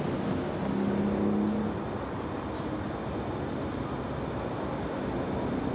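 Crickets chirping in a steady, evenly pulsing trill over a low even hiss, with a few sharp clicks near the start.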